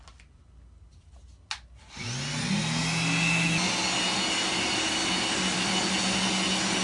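Festool Pro 5 LTD random-orbit sander and its dust extractor start together about two seconds in, rising to a steady hum with a high whine as the sander works a wood panel. Near the end the sander is switched off and its whine falls away while the extractor keeps running. The sander runs smoothly after Festool's repair of its bearing flange, with the extractor's suction turned down.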